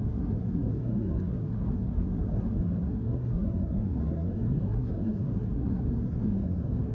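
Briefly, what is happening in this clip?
Steady low rumble inside an airliner cabin as the jet taxis on the ground: engine hum and rolling noise, with a faint steady high whine above it.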